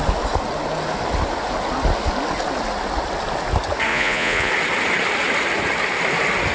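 Stream water rushing over rocks, a steady hiss; about three and a half seconds in it suddenly becomes louder and hissier, as of white water close by. Before that, a few dull low knocks.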